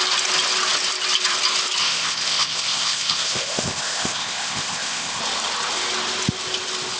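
Soft hail (graupel) pelting down, a dense, steady hiss of countless tiny ice-pellet hits rattling on surfaces, under a faint steady hum. A couple of sharper knocks come about four and six and a half seconds in.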